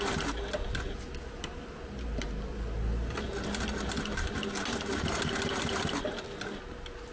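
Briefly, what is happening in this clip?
Domestic sewing machine stitching through a thick stack of fabric and Pellon stabiliser layers, in two runs.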